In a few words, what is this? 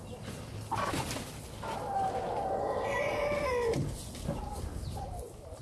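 chicken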